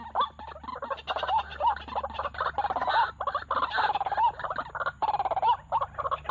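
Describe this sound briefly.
White-breasted waterhens calling.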